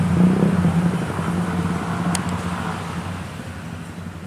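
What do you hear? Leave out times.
Motorcycle and other road-vehicle engines passing at a level crossing.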